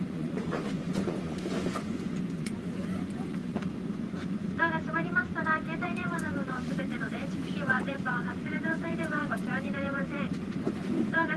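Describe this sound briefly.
Steady low rumble of airport terminal background noise at a boarding gate.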